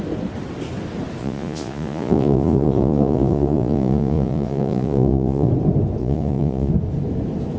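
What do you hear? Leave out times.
Thunderstorm.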